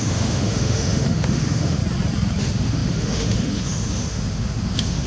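Outdoor background noise: a steady low rumble, a high buzzing that swells up a few times, and one sharp click about five seconds in.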